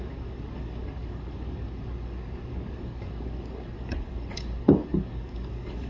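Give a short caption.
A steady low engine-like rumble, like a vehicle idling.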